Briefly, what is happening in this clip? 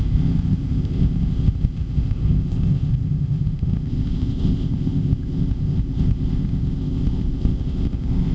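Rookie rod racing car's engine heard from inside the cockpit at racing speed.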